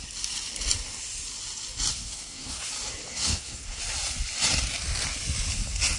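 Dry rustling and swishing over a steady high hiss, with a handful of sharper swishes roughly a second apart and a low rumble underneath.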